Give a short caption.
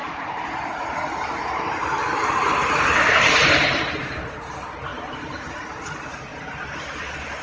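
Road vehicles passing close by.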